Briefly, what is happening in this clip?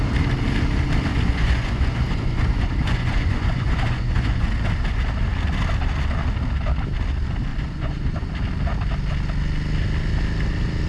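Motorcycle engine running under way, heard close up from a camera mounted on the bike over a steady low rumble. The engine note rises as the bike accelerates and drops back at gear changes, a few times.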